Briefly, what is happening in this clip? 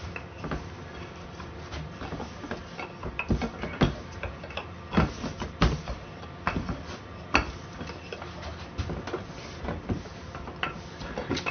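Bread dough being pressed out by hand and rolled with a wooden rolling pin on a paper-lined metal baking tray, with irregular light knocks and clicks of the pin and tray.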